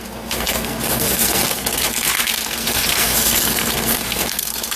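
Dried chili pods being broken open and de-seeded by hand inside a crinkly plastic bag: a dense run of crackling and crinkling that eases off near the end.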